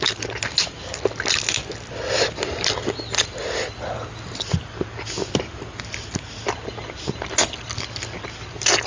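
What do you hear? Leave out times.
A person chewing mouthfuls of rice and fish head curry, with wet mouth clicks and crunching.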